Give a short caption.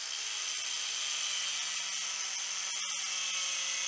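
Angle grinder switched on and cutting steel, almost certainly the shaft of the jigsaw's motor armature to free its gear.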